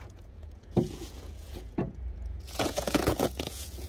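Plastic bubble-wrap sheet crinkling for about a second near the end as it is pulled off the top of a beehive, after two sharp knocks about one and two seconds in.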